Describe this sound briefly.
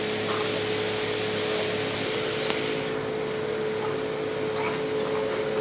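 Steady mechanical hum with a fan-like whir from a running kitchen appliance.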